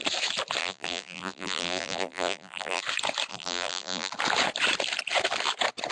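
Foil wrapper of a trading card pack crinkling and crackling as hands tear it open and handle it, dense with sharp little crackles; it stops suddenly at the end.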